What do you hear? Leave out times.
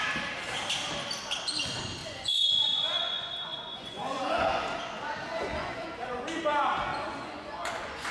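Indoor basketball game: a ball bouncing on the hardwood court mixed with shouting voices, all echoing in a large gym.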